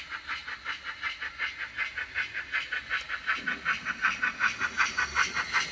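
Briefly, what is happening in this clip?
Model railway steam locomotive and coaches running on the layout.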